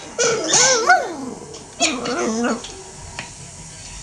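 Boston Terrier howling: two wavering howls that rise and fall in pitch, the second ending about three seconds in.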